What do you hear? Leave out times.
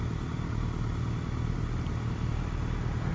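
Motorcycle engine running steadily at cruising speed, with rushing wind and road noise on a helmet-mounted microphone.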